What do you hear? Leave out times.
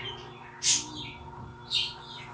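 A small bird chirping in short repeated bursts of quick falling notes.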